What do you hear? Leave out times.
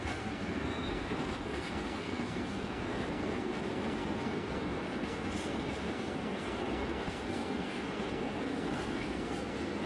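Freight train of tank containers on flat wagons rolling past at steady speed: a continuous loud rolling noise of the wagons with a steady run of wheel clicks over the rail joints and points.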